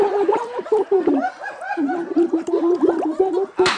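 A woman singing with her face submerged in a water-filled tank, her voice coming out as a bubbling, gargled warble that wavers and breaks off. There is a short, sharp noise near the end.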